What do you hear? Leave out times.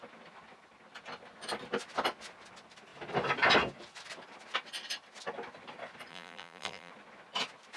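Workshop handling noise in fast motion: rapid clicks and knocks of F-clamps and hand tools being handled and set down on a wooden workbench.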